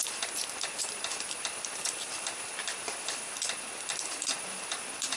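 Precision screwdriver undoing the tiny screws of a cheap plastic micro servo's case: faint, irregular light clicks and ticks, a few a second, as the screwdriver turns the screws.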